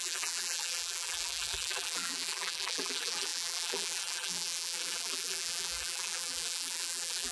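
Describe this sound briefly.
Pieces of tilapia sizzling steadily as they fry in hot oil in a wok, with a few light taps of the turning tool against the pan.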